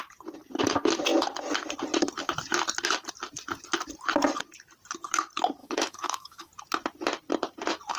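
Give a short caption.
Close-miked biting and chewing of slate pencil and slate pieces.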